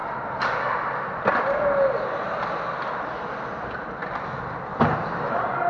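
Ice hockey play close to the goal: sharp clacks and thuds of puck, sticks and players against the boards and net, the loudest about four and a half seconds in, over steady rink noise.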